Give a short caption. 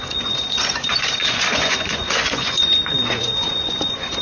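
Scattered light clicks and knocks of loose debris under a search dog's paws as it moves across collapsed concrete rubble.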